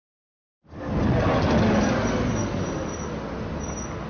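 After about a second of silence, city road traffic comes in abruptly: a vehicle passes close, loudest about two seconds in, then the traffic settles to a steady rumble.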